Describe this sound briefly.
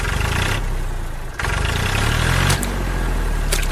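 Vehicle engine running and revving in repeated surges.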